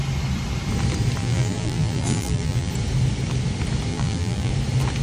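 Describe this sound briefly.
Steady low machinery drone, with a few light metallic clinks from a wrench and the oxygen bottle's fittings being handled.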